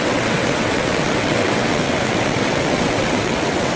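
River water rushing steadily over a weir.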